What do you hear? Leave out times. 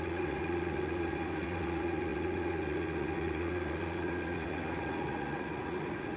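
Metal lathe turning and cutting a steel bar: a steady machine hum under a constant high-pitched whine.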